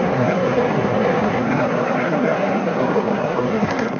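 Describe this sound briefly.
Metal lathe running in back gear at roughly 150 rpm, a steady motor-and-belt hum while the threading tool takes a light cut on the spinning work.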